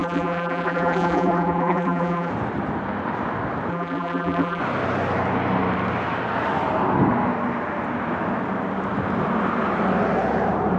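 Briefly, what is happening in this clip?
Double-stack intermodal freight cars rolling past on the rails, a steady rumble with scattered clicks, mixed with road traffic going by on the adjacent road.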